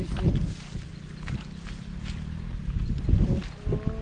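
Bare feet stepping through flattened dry rice straw and stubble, a rustle with each step about once a second, over a steady low rumble.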